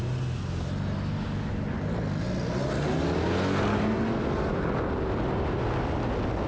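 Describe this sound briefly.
Car engines running and accelerating in heavy street traffic, heard with wind and road noise on a microphone held out of a moving car's window.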